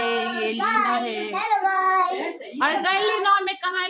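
A young boy singing with held, wavering notes, breaking off briefly in the middle before going on.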